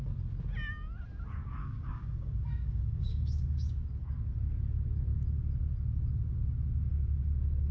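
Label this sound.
cat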